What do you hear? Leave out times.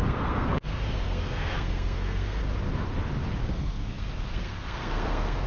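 Wind buffeting the microphone at a moving car's open window, a dense low rumble mixed with road noise.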